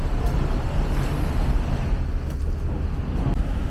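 City street traffic: a steady rumble of passing cars and buses.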